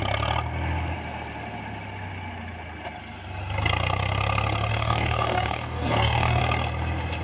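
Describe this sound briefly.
Diesel tractor engine working hard while stuck in deep mud, its rear wheels churning.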